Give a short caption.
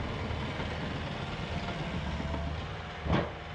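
Tracked excavator's diesel engine running steadily while it works a pile of brush and felled trees, with scattered cracks and snaps of branches and wood.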